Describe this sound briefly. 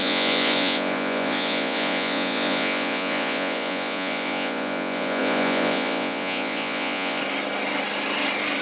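Rusty steel machete blade pressed against a spinning sandpaper drum, a steady abrasive hiss over the hum of the machine, as the rust is sanded off. The hiss drops away briefly several times when the blade comes off the drum.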